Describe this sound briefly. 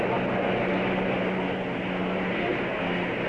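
Unlimited racing hydroplane's piston aircraft engine running flat out, a steady loud drone with the rush of spray, as the boat passes at racing speed.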